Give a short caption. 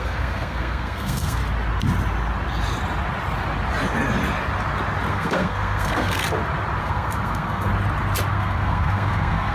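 Steady outdoor background noise with a low rumble, broken by a few sharp clicks.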